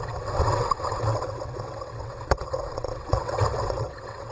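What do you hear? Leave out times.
Whitewater rapids rushing and splashing around a kayak, heard close up from a camera on the bow deck. The water noise swells and eases in waves, with sharp knocks of water and paddle strokes now and then.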